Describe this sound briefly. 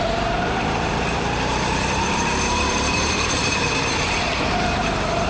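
Go-kart engine running hard on a lap, its pitch climbing and dropping again and again as the kart speeds up and slows for the corners.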